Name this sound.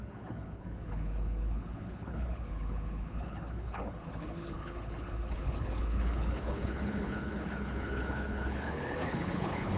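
motor grader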